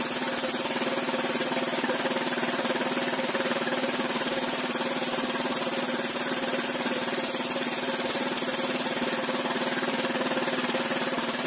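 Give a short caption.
A small engine-driven sawmill running steadily while its saw rips a squared timber beam that is pushed through by hand. The engine's steady hum carries a knocking beat, and a hiss rides over it.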